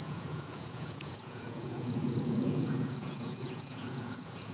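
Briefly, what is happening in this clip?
Crickets chirping steadily in a meadow, a high-pitched, rapidly pulsing trill that never stops.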